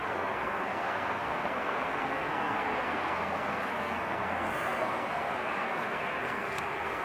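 Lufthansa Airbus A321 airliner's jet engines running at low thrust as it taxis and turns onto the runway, a steady even hiss of engine noise.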